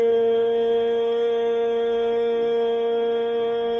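A man singing solo, holding one long, steady note without vibrato.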